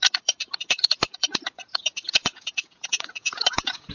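Hammer blows on a steel punch held against a power tiller's shaft assembly, metal striking metal, during oil seal work: a quick irregular run of light taps with a few heavier strikes.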